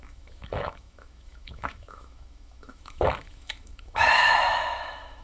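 Mouth sounds of downing a shot of soju: a few soft gulps and swallows, then about four seconds in a long breathy exhale of about a second, the satisfied 'kyaa' after the drink.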